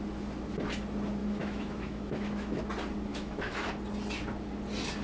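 Objects being rummaged through and handled on a shelf: scattered knocks, clicks and rustles, with a louder clatter near the end.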